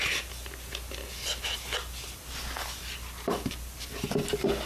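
Cardboard card-deck box and paperback guidebook being handled and set down on a cloth-covered table: light rustling with a few soft taps and knocks, most of them in the second half.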